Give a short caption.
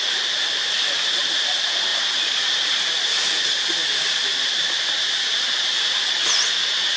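A steady high-pitched insect drone over a constant background hiss.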